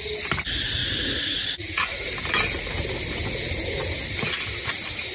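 A few light clicks and knocks of small split firewood pieces being handled by an otter, over a steady high-pitched hiss.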